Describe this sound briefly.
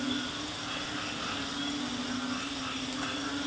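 Night chorus of frogs and insects.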